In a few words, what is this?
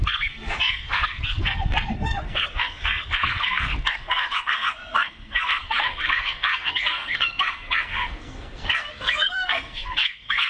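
dog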